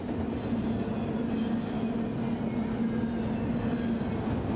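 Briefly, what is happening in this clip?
Double-stack intermodal freight train's well cars rolling past close by: a steady rumble and clatter of steel wheels on the rails, with a steady droning tone underneath.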